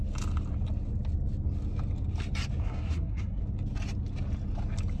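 Scattered crinkles and scrapes of fast-food packaging being handled and opened, over a steady low hum.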